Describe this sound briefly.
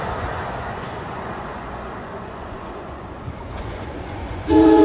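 NJ Transit electric commuter train passing at restricted speed.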